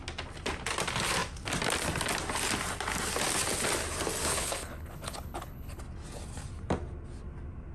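Brown paper takeaway bag crinkling and rustling for about four seconds as it is pulled open and a box is drawn out, followed by lighter clicks and taps as the takeaway clamshell box is handled and opened, with one sharp tap about three-quarters of the way through.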